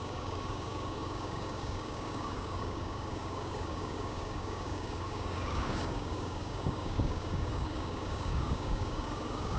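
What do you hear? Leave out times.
Motorcycle riding along at a steady speed.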